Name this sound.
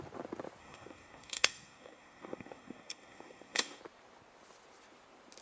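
clicks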